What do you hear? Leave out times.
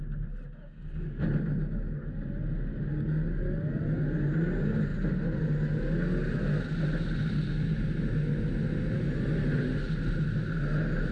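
Race car engine at full effort on an ice circuit, its revs rising and falling through the corners and straights.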